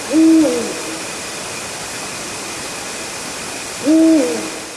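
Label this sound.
owl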